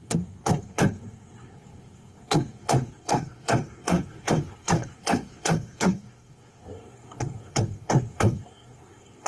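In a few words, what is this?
chopping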